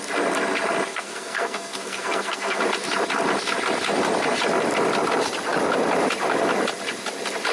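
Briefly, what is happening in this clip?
Running noise of the Kuroshio limited express electric train: a steady hiss and rumble with a few faint steady tones and rapid irregular clicks throughout.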